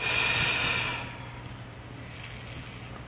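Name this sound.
laugh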